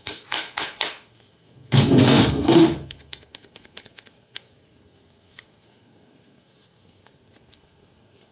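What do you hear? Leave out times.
Hammer tapping a small pivot pin into the trigger of a pneumatic drill. A single knock comes first.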